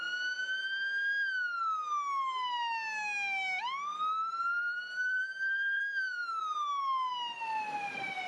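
Scania P310 fire engine's siren sounding a slow wail. Each cycle jumps up quickly, climbs a little more, then falls slowly over about two seconds before the next rise, repeating roughly every five seconds.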